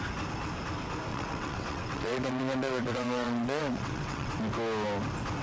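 A man speaks briefly twice over loud, steady background noise that runs without a break.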